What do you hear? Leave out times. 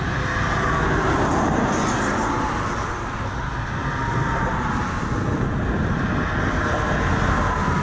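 Steady rushing traffic noise with wind, heard while riding a bicycle, swelling and fading as vehicles pass.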